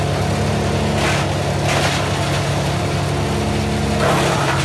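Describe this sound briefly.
Vermeer BC1000 12-inch woodchipper running steadily.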